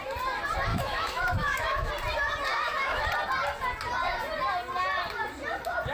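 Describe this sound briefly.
A large group of young children chattering and calling out at once, many voices overlapping without a break.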